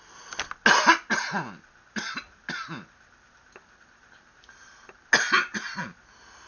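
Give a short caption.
A man coughing in several harsh fits.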